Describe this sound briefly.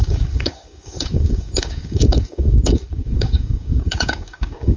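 Stones clacking and knocking against each other as rocks are lifted and set down, a series of sharp, irregular clicks.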